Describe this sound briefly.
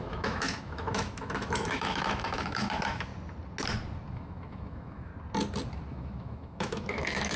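Hand-cranked LEGO marble run clattering.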